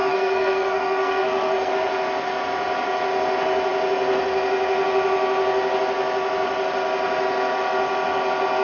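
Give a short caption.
Bridgeport milling machine's belt-driven step-pulley head running steadily at its 660 RPM step.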